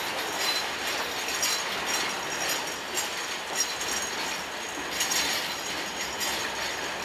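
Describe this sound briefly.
Freight train rolling past on a station track: a steady rumble of wheels on rail with sharp clicks as the wheels cross rail joints and points, and a thin high squeal from the wheels.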